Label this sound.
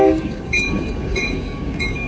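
locomotive horn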